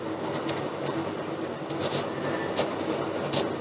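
A pen writing on notebook paper: quiet scratching of short strokes, with a few louder strokes in the second half.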